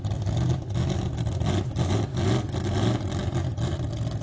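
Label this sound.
truck engine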